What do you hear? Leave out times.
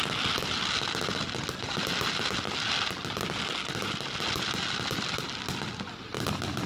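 Aerial fireworks shells bursting in a rapid, unbroken barrage.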